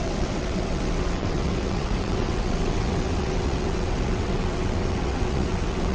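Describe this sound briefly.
Steady cabin drone inside a 35-foot Gillig trolley-replica hybrid bus: drivetrain and road noise with a low hum.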